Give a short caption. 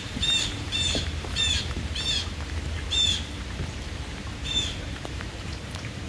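A bird calling outdoors.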